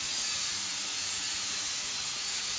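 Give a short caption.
Angle grinder with an abrasive disc grinding down fresh welds on a steel frame rail: a steady hiss of disc on metal over the motor's high whine, which wavers slightly as the load shifts.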